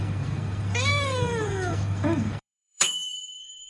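A tabby-and-white cat meows once, one long call that rises then falls, followed by a short chirp. The sound then cuts out, and a bright chime rings once about three seconds in and fades away slowly.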